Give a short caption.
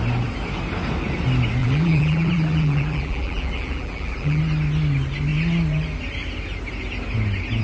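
A large flock of broiler chicks peeping continuously in a dense, high chatter.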